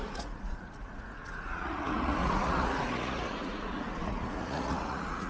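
A road vehicle driving past. Its tyre and engine noise swells to a peak about halfway through and then fades away.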